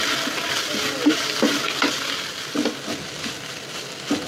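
Wooden spatula stirring a shredded-chicken filling in a nonstick wok, faintly sizzling, with a few soft scrapes and taps of the spatula, the clearest about one to one and a half seconds in.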